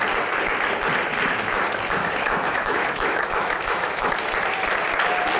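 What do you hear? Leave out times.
Audience applauding steadily, a dense patter of many hands clapping.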